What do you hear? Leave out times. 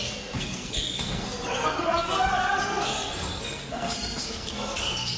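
A basketball bouncing repeatedly on a hardwood gym floor during play, echoing in a large sports hall.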